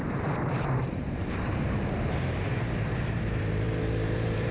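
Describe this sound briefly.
Aprilia SXV supermoto's V-twin engine, breathing through a full titanium Akrapovic exhaust, revving hard around a racetrack. Its pitch climbs in runs and breaks off as the rider shifts gear, and falls away when he slows for corners, under a steady rush of wind.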